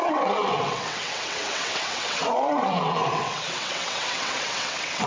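Male lion roaring: three deep calls about three seconds apart, each lasting about a second, over a steady hiss.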